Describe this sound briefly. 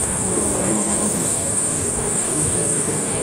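Cicadas in summer trees, buzzing as one steady high-pitched drone without a break.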